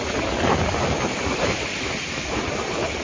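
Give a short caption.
Wind buffeting the microphone over the steady wash of surf breaking on a rocky shore, rising and falling in gusts.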